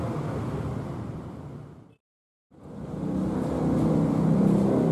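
Steady background noise fades out, then after a brief silence a Scania K360iB coach's diesel engine runs low and steady, growing louder over about a second as the bus pulls in.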